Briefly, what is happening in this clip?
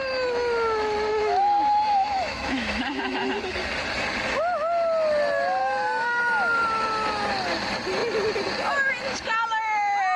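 Countertop blender running steadily, blending chopped fruit with milk and water. Over it a child makes drawn-out wordless vocal sounds that glide down in pitch several times.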